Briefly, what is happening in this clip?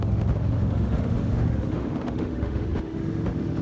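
Motorcycle engine running at road speed, heard from the bike itself under heavy wind buffeting on the microphone.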